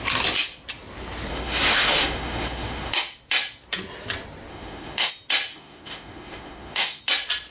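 Click-type torque wrench clicking as it reaches its set torque of about 80 ft-lb (105 N·m) on a lower ball joint nut: three sharp double clicks, a couple of seconds apart, with a little metal tool clatter near the start.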